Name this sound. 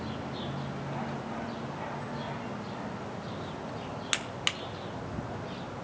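clicker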